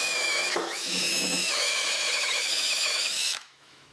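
Makita cordless drill spinning a Forstner bit, boring a pipe hole through a pine vise jaw: a steady motor whine that wavers and dips in pitch as the bit cuts, with a short click about a second in. The drill stops suddenly near the end.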